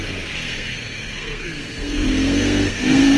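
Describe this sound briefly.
Dirt bike engine running under way, opened up in three surges of acceleration.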